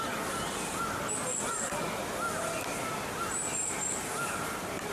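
Outdoor ambience of birds chirping: a short call repeating about twice a second, with a high twittering call every couple of seconds and a few faint sharp clicks.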